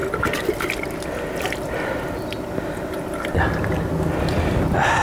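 Water trickling steadily from a stone fountain's spout and splashing below it, with a few small clicks and a low thud about three and a half seconds in.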